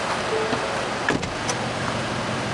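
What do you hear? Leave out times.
Ford F-150 pickup's engine running steadily.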